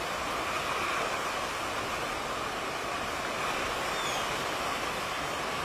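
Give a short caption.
Steady rushing of strong hurricane wind and choppy waves on the bay, with a few faint, short, high descending squeaks scattered through it.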